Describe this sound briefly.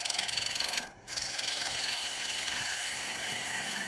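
A hand-held gouge cuts into a wooden vase blank spinning on a wood lathe, giving a steady scraping hiss over the lathe's constant hum.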